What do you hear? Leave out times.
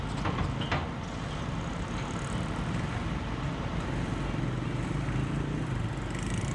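Engine of a truck-mounted drilling rig running steadily under load.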